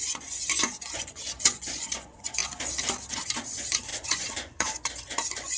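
A metal spoon stirring a thin ragi flour and water mix in a steel bowl, scraping and clinking against the sides several times a second as the lumps are mixed out. A sharper clink comes about one and a half seconds in.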